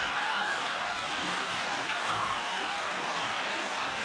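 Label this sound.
audience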